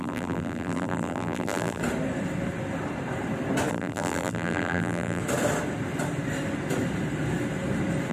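Stainless-steel KAI passenger coaches passing close by: a loud, steady rumble of steel wheels on the rails, with sharp clacks as the wheels cross rail joints.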